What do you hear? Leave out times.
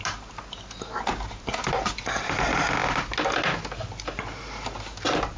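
Cable plugs being pushed into the sockets on the back of a Commodore 1541-II disk drive's plastic case.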